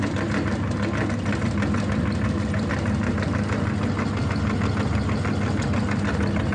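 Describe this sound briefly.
Motor-driven meat grinder running steadily while grinding chalk: a low motor hum under a fast, dense rattle of chalk being crushed by the auger and forced through the cutting plate.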